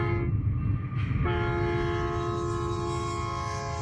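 Union Pacific 6515's air horn sounding for the grade crossing: a blast ending about half a second in, then a long steady blast from about one and a half seconds in. The locomotive's diesel engines rumble underneath.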